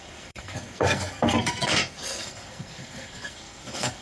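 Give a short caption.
Metal tools and steel wire clinking and scraping against each other on a wooden plank, in irregular bursts of short sharp clinks.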